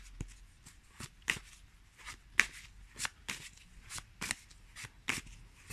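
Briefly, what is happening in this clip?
A tarot deck being shuffled by hand.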